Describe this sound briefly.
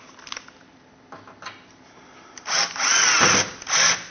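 Cordless drill/driver run in three short bursts, the last the longest, driving screws through a plywood cabinet side into its center shelf; the motor's whine dips and recovers as each screw bites. Light handling clicks come before the first burst.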